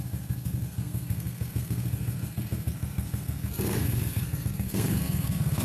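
Honda EX5 Dream's single-cylinder four-stroke engine, modified with a 56 mm bore, idling steadily through its chrome exhaust. It is blipped twice, about three and a half and four and a half seconds in, with short rises in revs.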